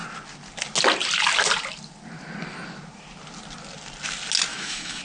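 A small fish tossed back into the water with a brief splash about a second in. Near the end, a single sharp clack as metal pliers are set down on a concrete ledge.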